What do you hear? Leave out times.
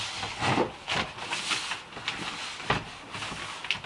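Birch plywood panels being handled and fitted against a van wall: irregular wooden knocks, taps and scraping.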